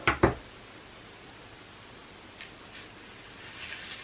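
Two quick knocks of something set down on a wooden workbench, then quiet room tone with a few faint handling rustles.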